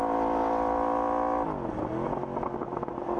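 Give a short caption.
Yamaha R1's inline-four engine through an Akrapovic full exhaust system, ridden on the road: revs held mostly steady with several brief dips.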